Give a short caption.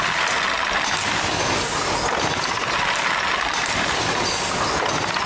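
Automatic dry-cell battery packaging machine with pneumatic cylinders running.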